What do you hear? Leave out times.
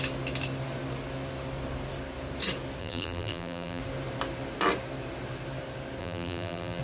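Scattered light clicks and clinks of a gold chain and a metal utensil against a ceramic bowl as jewelry is brushed clean in soapy water, over a steady low hum.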